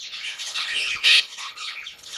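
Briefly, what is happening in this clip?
Small pet birds, zebra finches and budgerigars, chirping in many short high calls, with repeated bursts of wing flutter.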